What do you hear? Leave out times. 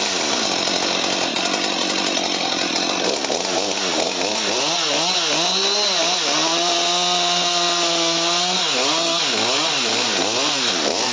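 Husqvarna 550 XP Mark II 50 cc two-stroke chainsaw running hard while cutting firewood rounds. Its pitch keeps swinging up and down.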